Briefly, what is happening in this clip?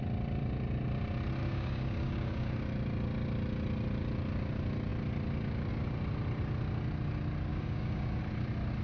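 Four-wheeler ATV engine running under throttle as the ATV is pulled out of deep mud, its tyres spinning and throwing mud, with the towing pickup truck's engine also running.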